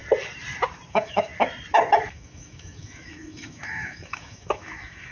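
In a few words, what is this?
rooster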